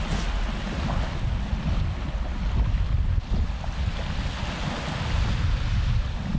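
Small waves washing up onto a sandy beach, with wind buffeting the microphone in a heavy, uneven low rumble.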